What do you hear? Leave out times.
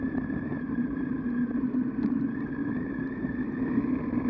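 Triumph Tiger 800XC's three-cylinder engine running steadily under way.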